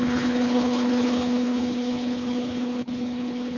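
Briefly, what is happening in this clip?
Spindle moulder with power feeder running at a steady hum-like pitch while cutting the tongue on tongue-and-groove floorboards.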